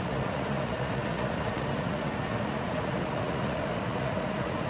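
Steady rushing hum inside an Airbus A320 cockpit on the ground, its engines still running with a faint constant tone over the noise.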